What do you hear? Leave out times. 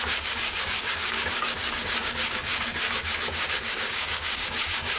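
Sandpaper rubbed by hand in quick back-and-forth strokes along a new oak handle, smoothing the wood.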